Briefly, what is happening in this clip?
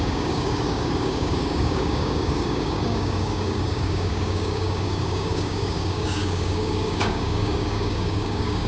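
Diesel engines of a Hitachi hydraulic excavator and a dump truck running steadily, with a low hum that shifts in pitch now and then.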